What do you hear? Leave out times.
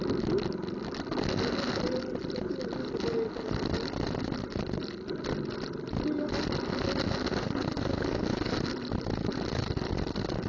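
Street traffic in a jam: car and motorcycle engines idling and running at low speed, with frequent short knocks and rattles.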